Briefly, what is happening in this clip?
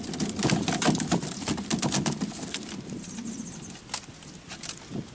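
Irregular light taps, clicks and scraping of woven bamboo panels and poles being handled and fitted.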